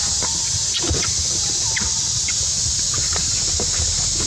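Steady high drone of insects, with macaques giving a few brief squeaks and scattered sharp clicks and knocks as they feed, the loudest about half a second in and again near the end.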